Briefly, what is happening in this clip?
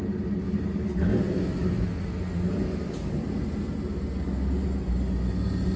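Roush Mustang's engine idling steadily, heard from beside the parked car, with its note swelling briefly a few times. The car has just been started after sitting three months without being run.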